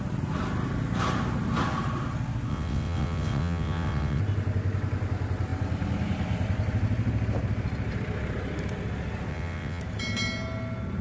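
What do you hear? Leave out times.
Road traffic passing close by.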